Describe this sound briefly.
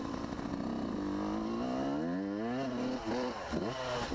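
Yamaha YZ125 two-stroke single-cylinder dirt bike engine heard on board while riding a trail, revving up and dropping back again and again as the rider throttles and shifts.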